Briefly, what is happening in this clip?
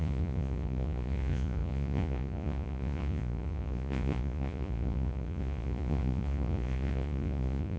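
Tokyu Oimachi Line electric commuter train running at speed, heard from inside the passenger car: a steady rumble of wheels on rail with scattered short clicks from the track.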